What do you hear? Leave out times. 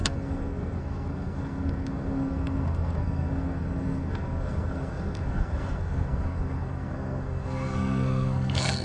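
Electric trolling motor running with a steady hum, its pitch shifting slightly a couple of times.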